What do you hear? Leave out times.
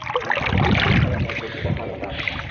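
River water splashing and sloshing in uneven surges as a hooked fish is drawn up to the surface on a set line.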